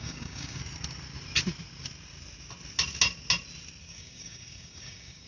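Sharp metallic knocks on a steel gate: one about one and a half seconds in, then a quick group of three about three seconds in. A faint steady high whine runs underneath.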